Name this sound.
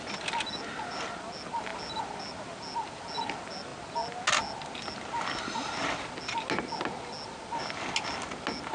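ambience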